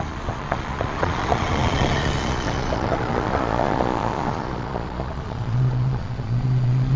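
Motor vehicle running, a steady low engine hum with scattered light ticks and a swell in level about two to four seconds in.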